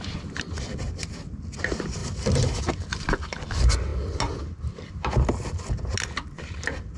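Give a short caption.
Hand ratchet clicking and clinking irregularly on a spark plug socket as a spark plug is tightened.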